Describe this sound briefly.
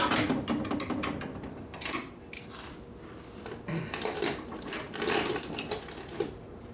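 Steel wrench clinking against a wheel truing stand's mandrel and nuts as they are adjusted and tightened: irregular metal clicks and clinks.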